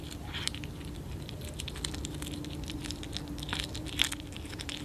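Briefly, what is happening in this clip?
Kittens chewing and biting into small raw whole fish: irregular wet crunches and clicks, now single, now in quick clusters.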